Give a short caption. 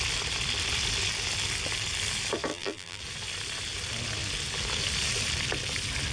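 Meat frying in hot oil in a steel wok over a wood fire: a steady sizzle with scattered sharp pops, and a wooden spatula stirring in the pan.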